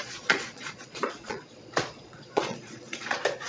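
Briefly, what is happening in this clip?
Dishes being washed by hand in a stainless steel sink: scattered clinks and knocks of dishes against the sink and each other.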